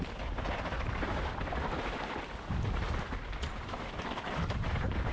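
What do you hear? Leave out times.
Mountain bike riding fast down a rough dirt and rock trail, heard through a GoPro carried by the rider: a continuous rumble of wind buffeting the microphone and tyres running over dirt and stones.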